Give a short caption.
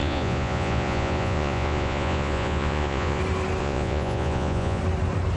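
A GMC pickup truck's engine idling close by: a steady low hum that holds its level throughout.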